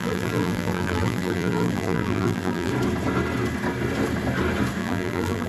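Ilapak Carrera 500 horizontal flow-wrapping machine running steadily as it wraps cookies: a continuous mechanical hum from its drives and conveyor, with light repeated ticking.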